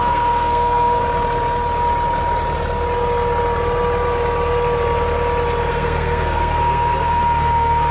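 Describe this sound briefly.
IMT 565 tractor's diesel engine running steadily during ploughing.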